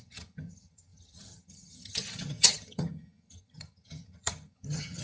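Gloved hands and a small screwdriver working on a Nikon D7000 camera body: a run of separate light clicks and plastic handling noises as a screw is undone from the grip panel.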